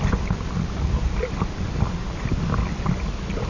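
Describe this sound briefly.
Lake water lapping against a small boat or float just under a low-mounted action camera: a steady low rumble with irregular small splashes and knocks.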